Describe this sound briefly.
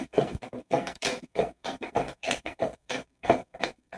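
A cat's claws scratching and batting at a clear plastic clamshell package.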